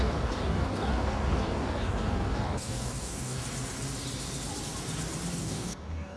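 Outdoor ambience with birds chirping over a low hum. Between about two and a half and five and a half seconds in, a loud steady hiss covers it, starting and cutting off abruptly.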